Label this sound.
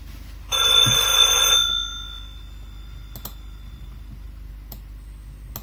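telephone bell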